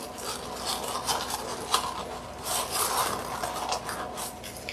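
Paper coffee filters faintly rustling and crinkling as they are folded and pressed down by hand, in short irregular bursts.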